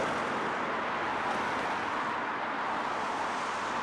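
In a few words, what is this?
traffic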